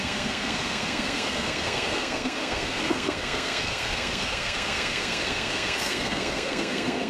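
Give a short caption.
Passenger train running at speed, heard from an open carriage window: a steady, loud noise of wheels running on the rails.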